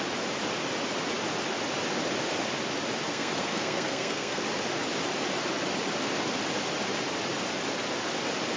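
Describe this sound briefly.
Waterfall and whitewater rapids rushing steadily.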